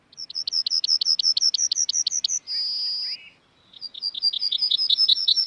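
Yellowhammer singing: a fast run of about a dozen repeated high notes ending in one long drawn-out note, then a second run of repeated notes starts about a second later.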